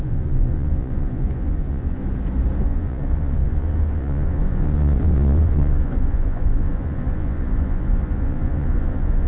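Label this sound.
car interior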